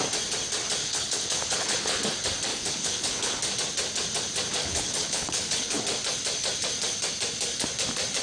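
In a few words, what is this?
chain lift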